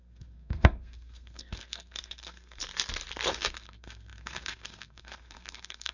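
Foil wrapper of a hockey card pack being torn open and crinkled by hand, a dense crackling rustle, with a single thump about half a second in.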